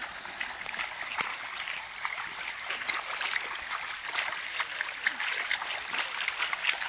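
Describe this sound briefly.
Shallow muddy water splashing and trickling as a bamboo-framed push net is shoved through it: a steady run of small splashes and sloshing.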